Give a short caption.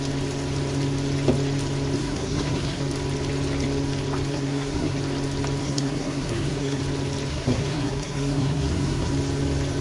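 Onion-tomato masala sizzling in a steel kadai over a steady motor hum, with the spatula scraping and tapping the pan now and then.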